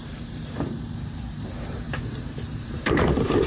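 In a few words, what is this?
knocking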